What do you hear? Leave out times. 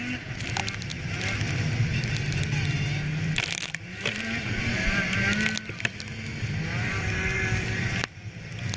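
Polaris snowmobile engine running under way on the trail.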